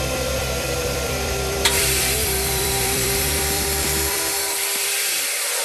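Portable jobsite table saw running, its blade biting into a thick cherry end-grain cutting board with a sharp click about one and a half seconds in and then cutting steadily. This is a light trimming pass on the board's short edge, taken light to keep the end grain from burning.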